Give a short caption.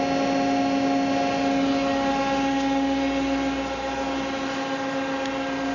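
Powered-up Miyano BND-34S CNC turning center giving a steady machine hum.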